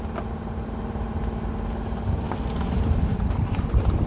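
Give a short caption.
Front-wheel-drive car rolling slowly on gravel, engine running, tyres crunching and wind on the microphone, with a few scattered sharp clicks from the outer CV axle joint. This popping when turning under acceleration is the stereotypical sign of a worn outer CV joint, its balls and races degraded.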